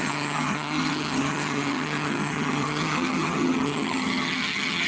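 Drag-racing car engine held at high revs during a tyre-smoking burnout, its pitch wavering up and down. It cuts off abruptly a little past four and a half seconds in.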